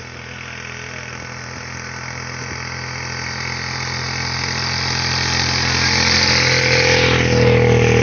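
Engine of a motor vehicle growing steadily louder as it approaches, loudest about six and a half seconds in, then fading slightly as it passes.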